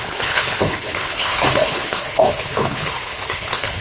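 Chopped onions sizzling in hot oil in a wok, stirred with a wooden spatula that scrapes and taps against the pan now and then, loudest about two seconds in.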